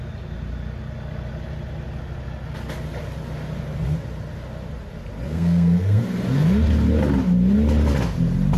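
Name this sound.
diesel engine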